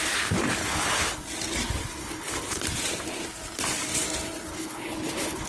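Footsteps and rustling on a dirt forest track: a few scattered crunches and sharp clicks, the loudest about half a second in, with clicks again around two and a half and three and a half seconds in, over a faint steady hum.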